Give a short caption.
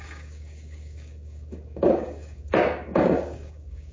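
A cloth rubbing paste wax onto a steel axe head, soft scuffing strokes.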